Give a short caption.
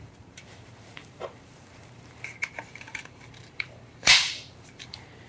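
Peak Design Travel Tripod ultralight feet snapping into the carbon-fibre legs.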